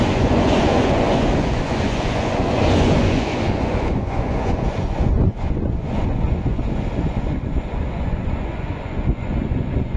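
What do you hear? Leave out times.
Express passenger train passing through at about 130 km/h. A short locomotive horn blast comes first.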